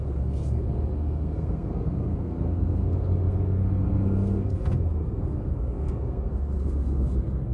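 Maruti Suzuki Baleno's petrol engine and road noise heard inside the cabin while driving, a steady low drone. The engine note grows stronger in the middle, eases about five seconds in, then steadies again. This is the engine noise the reviewer finds a little more than he expected for the car.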